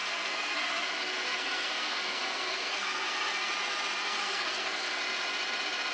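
Electric stand mixer running steadily at an even speed, beating creamed butter and sugar while egg yolks are added.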